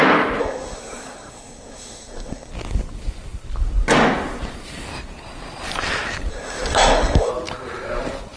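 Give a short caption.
Cornhole bean bags landing on a wooden board, each with a short echo from the hall. There are three hits.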